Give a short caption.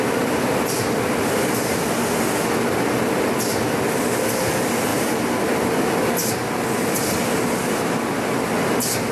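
MGI JetVarnish 3D press with its iFoil gold-foil unit running a job.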